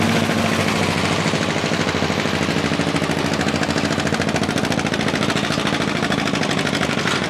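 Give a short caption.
John Deere G's two-cylinder engine running under throttle.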